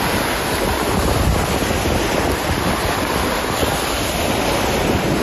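Ocean surf washing and breaking onto a sandy beach in a steady rush, with wind buffeting the microphone in low rumbles.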